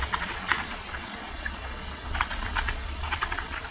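Computer keyboard being typed on, an irregular run of key clicks as code is entered, over a low steady hum.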